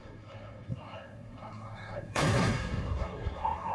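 A World War II tank's main gun firing a blank round: one sharp, loud blast about two seconds in that echoes away over more than a second.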